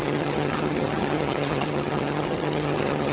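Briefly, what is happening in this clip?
Diesel railcar running along the track, heard from the driver's cab.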